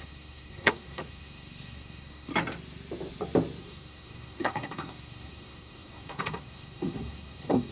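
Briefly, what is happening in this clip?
Split wooden blocks being handled and loaded into the firebox of a steam locomotive being fired up.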